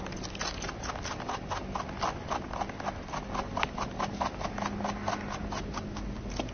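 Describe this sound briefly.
A rabbit chewing shredded cabbage leaves: a faint, rapid run of crisp crunching clicks from its teeth.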